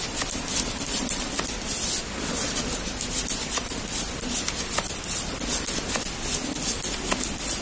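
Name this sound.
knitting needles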